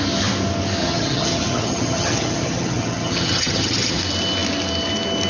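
Tyne and Wear Metrocar train moving along an underground station platform: a steady low rumble of motors and wheels on rail, with a thin high whine joining about two and a half seconds in.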